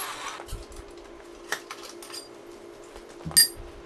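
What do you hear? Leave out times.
Asada Beaver 6F portable band saw cutting through a metal pipe, the blade ringing with a steady high whine.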